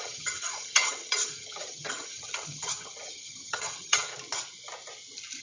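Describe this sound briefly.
Metal spoon stirring bitter gourd slices in a metal kadai, clinking and scraping against the pan at an irregular pace.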